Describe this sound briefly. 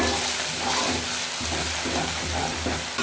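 A metal ladle stirs and scrapes chopped onions and spices frying in hot oil in a metal pan. There is a steady sizzle, with several sharp clinks as the ladle knocks against the pan.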